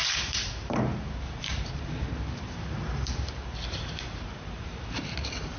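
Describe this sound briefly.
Painter's tape torn from the roll.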